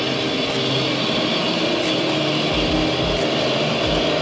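Steady mechanical drone of a Daihatsu Taft 4x4's engine and front winch as the stuck vehicle is pulled slowly through deep mud. A few short low thumps come in the second half.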